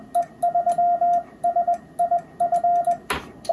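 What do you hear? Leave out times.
Medium-speed Morse code from a Yaesu FTDX-10 HF transceiver: a single-pitch tone keyed on and off in dots and dashes over a narrow band of receiver hiss, as contest contacts are exchanged. A few sharp clicks cut through now and then.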